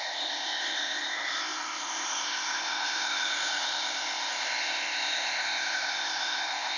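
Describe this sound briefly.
Polishing machine running steadily with a felt pad and glass polishing paste pressed against a car's rear window, cutting out sandpaper scratches: a constant whirring hum with one steady tone.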